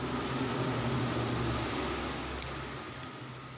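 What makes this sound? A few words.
motor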